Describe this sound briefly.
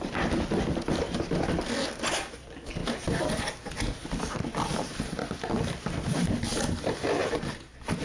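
A cardboard box and its paper being opened by hand: rustling, tearing and scattered knocks and scrapes at irregular moments.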